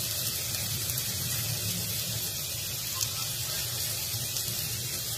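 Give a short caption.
Chopped garlic and sliced ginger sizzling in hot oil in a pan: a steady, soft hiss with a few faint pops.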